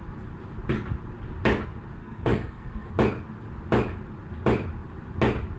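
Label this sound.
jump rope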